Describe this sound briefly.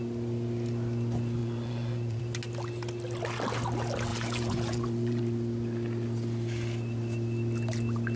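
Electric trolling motor on a canoe humming steadily.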